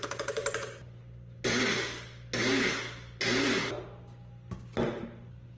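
Small electric blender pulsed three times, each pulse about half a second, milling clumpy strontium nitrate into powder. A quick run of rattling clicks comes before the pulses, and a sharp click near the end.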